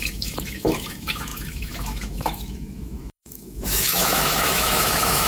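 Rinse water draining off a pot of rice into a stainless steel sink, then dripping in scattered drops. About four seconds in, the kitchen tap comes on and runs steadily into the pot of rice.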